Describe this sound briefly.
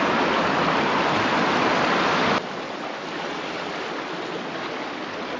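Fast-flowing river rushing, a steady noise of running water.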